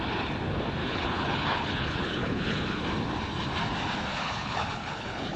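Boeing 737-800's CFM56-7B turbofan engines on final approach, passing low with landing gear down: a loud, steady jet rush that peaks a second or two in and slowly fades.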